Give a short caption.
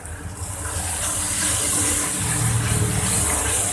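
Mie Aceh noodles stir-frying in a large steel wok.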